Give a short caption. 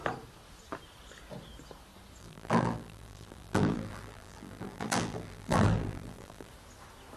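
Footsteps on gravel: a few light steps.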